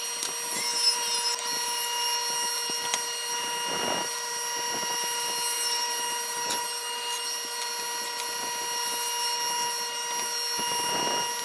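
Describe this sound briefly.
Power tools milling white ash boards.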